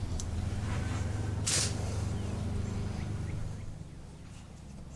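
Hands handling a rubber hose and its fitting at an engine-bay catch can: a few faint ticks and one short rustling noise about two seconds in, over a steady low hum.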